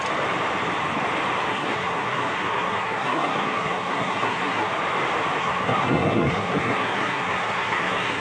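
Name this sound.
passenger train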